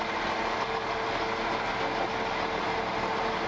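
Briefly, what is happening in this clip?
RA2 diesel railbus moving past along the platform, its diesel engine running steadily with a steady hum over the rolling noise.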